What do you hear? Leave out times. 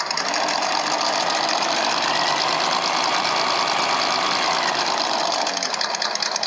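Simulated engine sound from a Reely Double Boost Sound Simulator Pro sound module, played through its twin speaker: a ticking idle that revs up and back down several times.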